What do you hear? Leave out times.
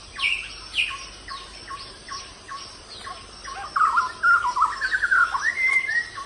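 Wild birds chirping and calling in short gliding phrases over a steady, fast-pulsing background.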